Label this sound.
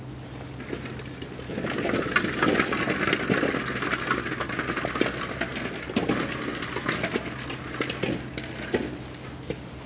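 fishing net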